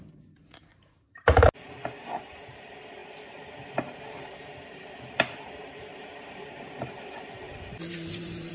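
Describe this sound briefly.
Kitchen handling sounds: knocks and rustling as a foil tray and packaging are moved about.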